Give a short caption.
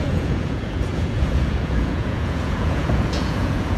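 Intermodal freight train of wagons carrying truck semi-trailers rolling past, a steady rumble of wheels on rails.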